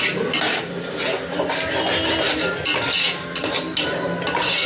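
Slotted metal spoon scraping and stirring a thick masala in an aluminium pot, in a quick run of repeated scraping strokes against the pot's sides and bottom.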